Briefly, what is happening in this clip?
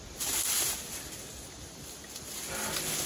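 Leaves and branches rustling and scraping as cut brush is pulled through the undergrowth, in two bursts.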